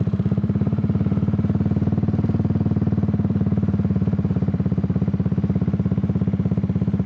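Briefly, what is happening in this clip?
Buell Blast 500 motorcycle's single-cylinder engine running steadily while riding at low speed.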